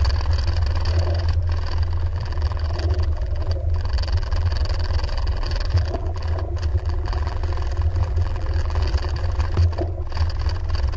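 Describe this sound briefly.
Jet ski engine running; its pitch falls and the sound swells.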